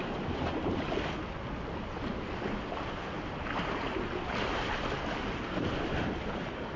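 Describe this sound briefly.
Steady wind noise on the microphone over gently lapping sea water.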